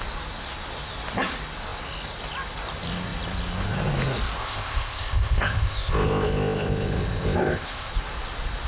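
English pointer giving three short barks, spaced a few seconds apart, over a low background rumble.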